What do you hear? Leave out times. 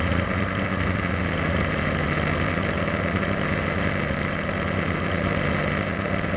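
Blade 350 QX3 quadcopter's brushless motors and propellers buzzing steadily in flight.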